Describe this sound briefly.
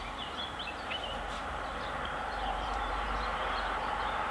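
Open-air countryside ambience.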